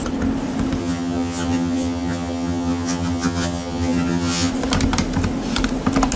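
Typing on a computer keyboard: irregular key clicks, busier in the second half, over a faint steady hum.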